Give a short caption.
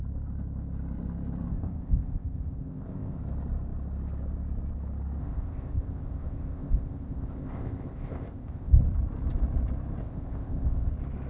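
Porsche Cayman S's flat-six engine idling steadily at a constant, low pitch.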